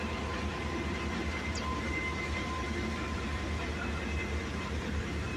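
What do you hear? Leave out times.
Diesel-electric locomotive idling close by: a steady low engine rumble with a faint constant whine on top.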